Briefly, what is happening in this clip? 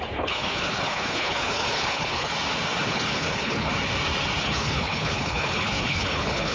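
Jet airliner engines at close range.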